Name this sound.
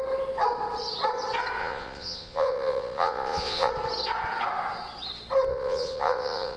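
dog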